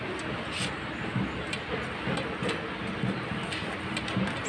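Bare hands mixing rice and vegetable curry on steel plates, giving a few light clicks and taps against the metal over a steady low background noise.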